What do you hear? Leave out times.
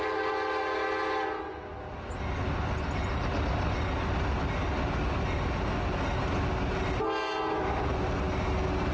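Diesel freight locomotive sounding its horn, a several-note chord.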